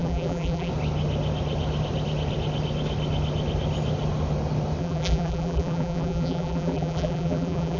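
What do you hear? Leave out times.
Steady low hum and rumble of a running engine, with a constant low tone and no change in speed.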